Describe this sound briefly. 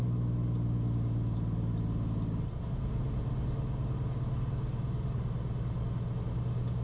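Semi truck's diesel engine droning steadily, heard inside the cab on the highway with road noise, its note shifting a few times as the load changes.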